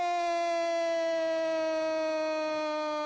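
A football commentator's long held goal shout: one loud sustained note on a single breath, sinking slightly in pitch before it cuts off.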